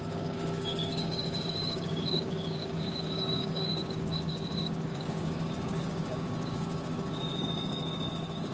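Helicopter in flight heard from inside the cabin: a steady low drone from the rotor and engine, with a thin high-pitched whine that keeps breaking off and coming back.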